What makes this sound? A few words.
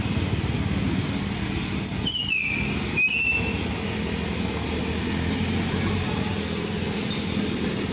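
monkey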